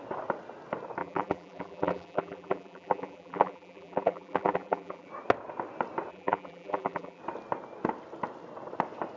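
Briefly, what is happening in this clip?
Fireworks display going off: a continuous run of bangs and crackling.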